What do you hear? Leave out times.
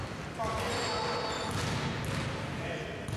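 Basketball bouncing on a hardwood gym floor, with indistinct voices echoing in a large hall.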